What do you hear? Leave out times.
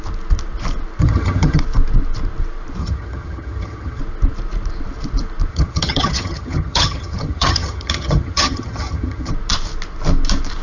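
Slime being worked by hand while bits of dried-out clay are picked out of it.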